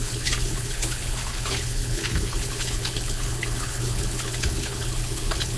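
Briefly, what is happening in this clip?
A faucet running into a bathroom sink while wet hands rub and lather a bar of exfoliating soap, with many small wet clicks and splashes. A steady low hum sits underneath.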